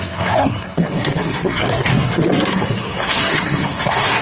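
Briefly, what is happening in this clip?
Wind buffeting the microphone in irregular gusts, with sea water splashing around the hull of a small outrigger boat.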